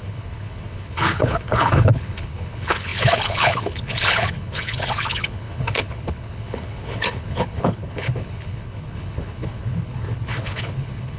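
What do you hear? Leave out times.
Thin batter sizzling and crackling on the hot plate of an electric dip-style crepe maker.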